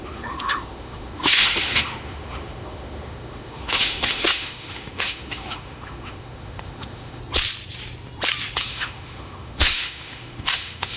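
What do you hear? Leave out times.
An 8 ft rubber martial arts whip.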